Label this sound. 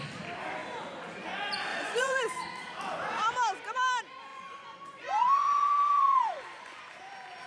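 scoreboard horn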